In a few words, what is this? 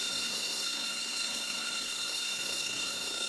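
impact driver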